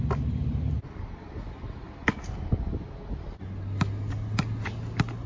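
Basketball bouncing on an asphalt court: a few single bounces, then a steady dribble of about three bounces every two seconds near the end. A low traffic hum runs underneath.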